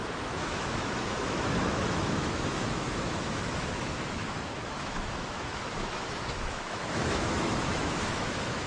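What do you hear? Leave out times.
Ocean surf breaking and washing over shoreline rocks: a continuous rush of whitewater.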